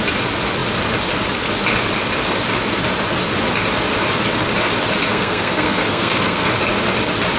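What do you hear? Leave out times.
Heavy rain falling steadily on forest foliage and a puddled dirt road, an even hiss with no let-up.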